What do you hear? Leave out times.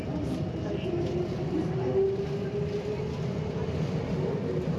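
Metro train 81-553.3 heard from inside the car as it pulls out of a station.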